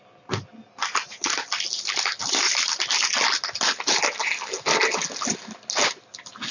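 Foil trading-card pack wrapper crinkling and crackling as it is ripped open by hand. The crinkling starts about half a second in and stops near the end.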